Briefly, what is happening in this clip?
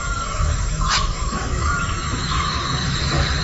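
Outdoor wooded-hill ambience: insects buzz steadily at a high pitch while a bird repeats short rising notes, over a low rumble.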